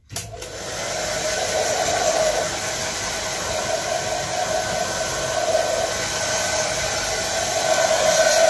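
Handheld hair dryer switched on about half a second in, then running steadily, a steady tone in its rushing air, a little louder near the end.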